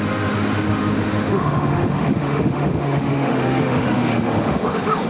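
Four-wheel-drive vehicle running, heard from inside the cabin: a steady engine and road drone, its engine note rising a little about one and a half seconds in.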